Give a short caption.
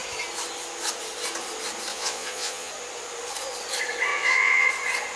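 A kitchen knife cutting the skin off a whole pineapple and cutting out its eyes.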